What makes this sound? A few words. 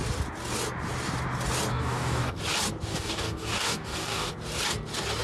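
crosscut saw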